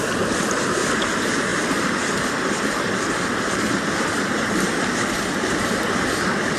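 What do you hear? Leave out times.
Small creek flowing, a steady rush of water over shallow riffles.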